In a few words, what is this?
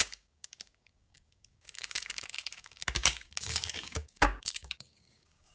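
hand mixer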